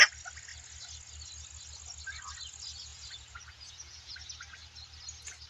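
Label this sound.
chukar partridge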